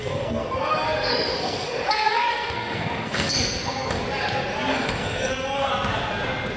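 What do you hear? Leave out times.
Basketball play on a hardwood gym court.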